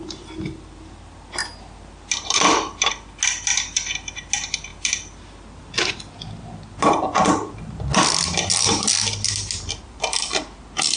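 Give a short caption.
Small steel parts of an old nail gun clicking and clinking as they are handled and fitted together by hand.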